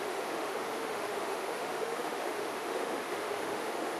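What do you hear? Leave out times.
River water flowing, a steady, even rushing that does not change.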